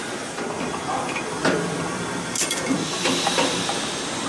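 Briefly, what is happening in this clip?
Hand-cranked worm-gear tilting mechanism of a large stainless steel kettle being turned: scattered metallic clicks and clunks from the handwheel, gears and tilting bowl over a steady hiss.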